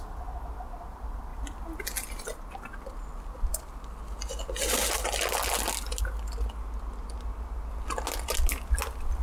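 Rabbits crunching and chewing dried ribwort plantain leaves in small crisp bites, with louder rustling about four and a half seconds in and again near the end.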